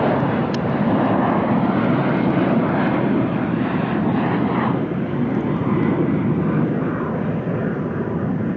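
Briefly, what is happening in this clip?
Jet aircraft flying low overhead, a large twin-engine jet transport with two T-4 trainer jets, as a loud steady engine roar.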